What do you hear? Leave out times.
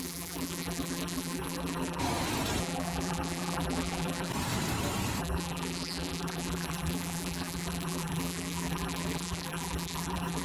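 Egg-coated tikkis frying in a shallow pool of hot oil on a large flat iron tawa, a steady sizzling hiss with a low steady hum underneath.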